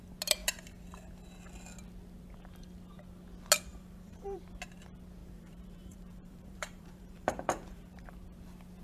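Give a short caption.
Metal spoon clinking and scraping against a glass cup while scooping smoothie and granola.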